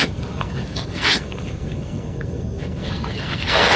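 Rustling of camping gear being handled: two short rustles, then a longer rustle near the end.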